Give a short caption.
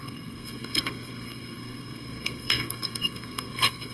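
Scattered light clicks and taps of a thin metal tool and plastic fan parts being handled against a graphics card's aluminium heatsink fins.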